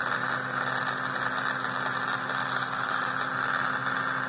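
Small electric motor and plastic gears of a Thomas & Friends toy train whirring steadily, running on a rechargeable phone battery in place of its two AA cells.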